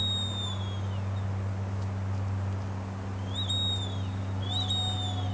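Hand-turned wooden bird whistle blown three times, imitating a bird call: each call flicks up to a high note and then slides slowly downward, the first near the start and the other two close together near the end. A steady low hum runs underneath.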